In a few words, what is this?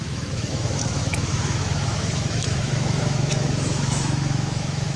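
engine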